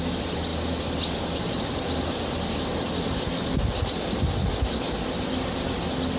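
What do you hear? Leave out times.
Summer evening insect chorus.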